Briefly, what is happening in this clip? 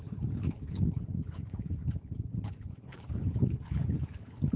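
Wind buffeting the microphone aboard a wooden outrigger boat at sea, in uneven gusts, with a faint steady hum underneath and scattered small knocks.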